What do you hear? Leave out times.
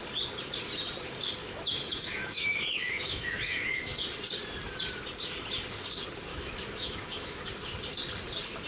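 Garden birds chirping: a dense, continuous run of short high chirps, with several lower warbled phrases now and then, over a steady low background noise.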